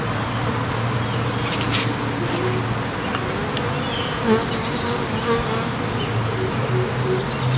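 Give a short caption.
Honeybees buzzing close by at a queen cage, a low droning hum that fades and swells as bees fly in and out.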